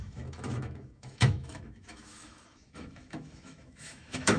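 Sheet-metal furnace access panel being taken off: clunks and rattles of the metal panel, with a sharp knock about one and a half seconds in, a few lighter clicks, and another knock near the end.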